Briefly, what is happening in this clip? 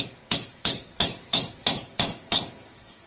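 Claw hammer striking an AMP CrimpAce hammer-style crimp tool to crimp a battery terminal onto 1-gauge battery cable.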